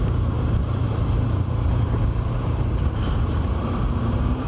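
Riding sound of a Yamaha FZ V2 single-cylinder motorcycle at steady speed: a loud, steady rumble of wind on the microphone mixed with the engine running.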